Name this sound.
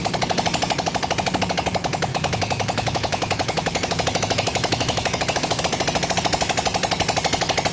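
scooter engine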